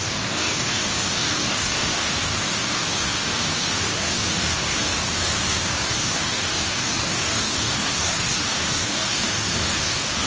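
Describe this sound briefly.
Waterfall.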